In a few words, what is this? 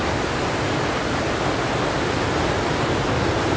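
ocean surf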